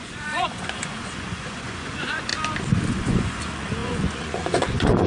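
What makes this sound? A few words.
footballer shouts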